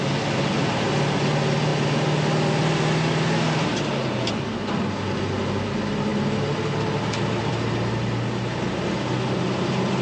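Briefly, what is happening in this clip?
International 4600 dump truck's 7.3 IDI non-turbo V8 diesel running steadily under load while the truck drives with about 8 tons aboard.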